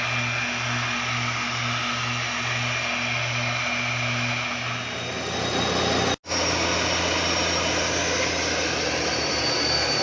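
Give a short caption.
Backpack mist blowers' small two-stroke engines running steadily, their tones pulsing slowly against each other, with the rush of the fans' air.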